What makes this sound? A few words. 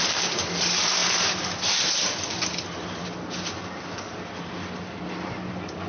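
footsteps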